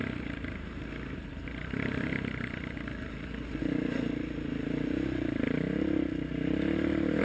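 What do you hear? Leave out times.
Trail bike engine running under way, its pitch rising and falling repeatedly as the throttle opens and closes, heard from a handlebar-mounted camera.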